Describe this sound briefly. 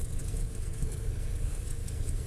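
Car engine and tyre noise heard from inside the cabin while driving slowly over a muddy dirt road: a steady low rumble with a faint engine hum.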